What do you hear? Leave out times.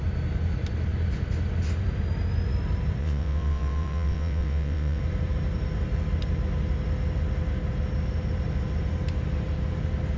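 Heavy engine running with a steady low rumble.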